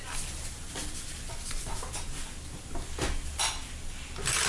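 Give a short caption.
Consew 206RB-5 walking-foot industrial sewing machine sewing a top stitch along a seam.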